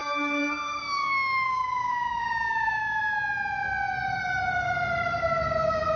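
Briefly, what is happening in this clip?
Tractor-drawn aerial ladder fire truck's siren sounding a steady tone.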